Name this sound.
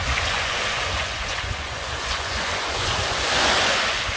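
ocean waves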